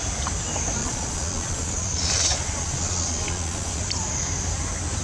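Steady high-pitched drone of forest insects with a low background rumble. About two seconds in there is a short noisy burst, the loudest sound, and near the end a single brief high chirp.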